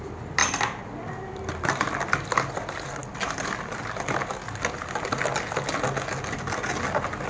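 Wire whisk beating a runny cake batter in a bowl: a fast, steady patter of the wires clicking against the bowl's side, starting about one and a half seconds in, after a single knock about half a second in.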